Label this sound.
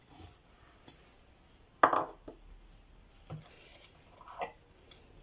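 dishes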